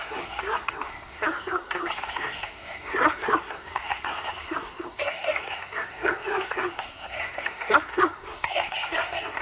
富陽自然生態公園, Taipei City, Taiwan - Frogs chirping
In the park, Frog sound, Ecological pool
Zoom H2n MS+XY